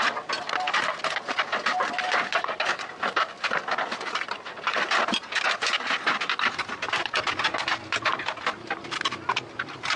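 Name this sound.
crinkling sheet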